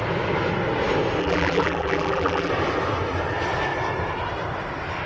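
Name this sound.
jet airliner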